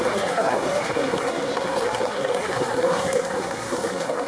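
Ice skate blades scraping and gliding over natural ice, a steady hiss with faint ticks.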